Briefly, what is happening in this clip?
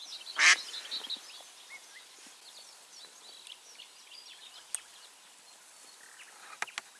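A duck quacking a few times.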